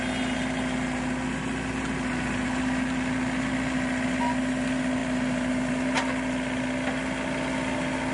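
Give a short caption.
Tracked rice combine harvester's diesel engine running steadily, with a constant even hum, while the machine crawls slowly forward.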